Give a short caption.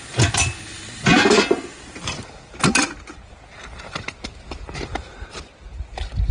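Cookware being handled: a few separate knocks and clanks.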